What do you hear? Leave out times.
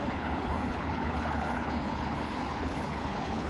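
Steady, even rumble of distant freeway traffic.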